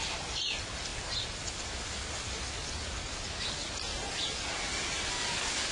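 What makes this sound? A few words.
birds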